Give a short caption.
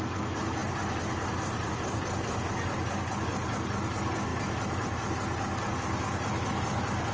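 Motorboat engine running steadily under way, a loud low drone with a fast, even beat.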